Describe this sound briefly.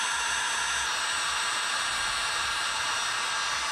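Heat gun running steadily, blowing hot air onto a solder-and-seal butt connector to melt its solder and shrink its sleeve over a spliced horn wire.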